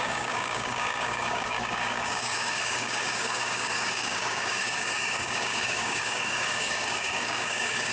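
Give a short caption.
Delta belt sander running steadily with its motor hum.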